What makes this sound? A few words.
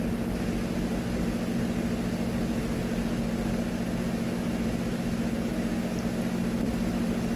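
eating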